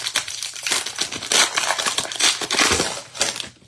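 Foil wrapper of a trading-card pack torn open and crinkled in the hands: a dense run of crackles that dies away shortly before the end.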